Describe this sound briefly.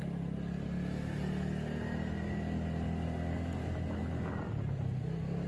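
Motor vehicle engine running steadily while driving.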